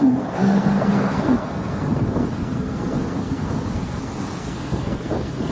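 Sea-Doo RXT-X 260 RS jet ski's supercharged three-cylinder four-stroke engine on the throttle, its pitch wavering, then backing off about one and a half seconds in. After that, wind buffeting the microphone and water rushing past the hull take over.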